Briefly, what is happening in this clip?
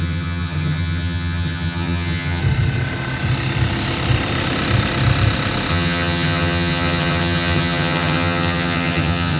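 2013 Hyundai ix35's 2.0-litre four-cylinder engine idling steadily on test; the engine tested good.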